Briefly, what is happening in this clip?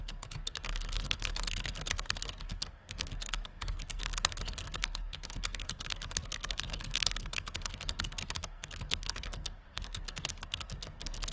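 Continuous typing on a white low-profile computer keyboard.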